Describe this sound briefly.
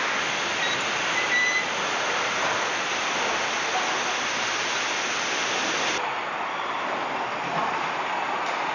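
Truck assembly plant floor noise: a steady, even wash of machinery and air noise from the stamping and body-shop equipment.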